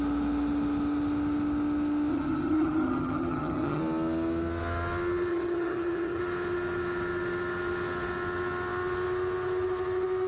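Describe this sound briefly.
Yamaha YZF-R6 inline-four sport bike engine at race pace over heavy wind rush.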